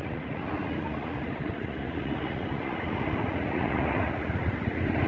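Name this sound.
jet aircraft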